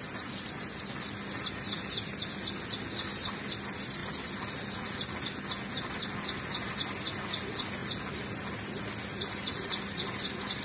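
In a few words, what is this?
bird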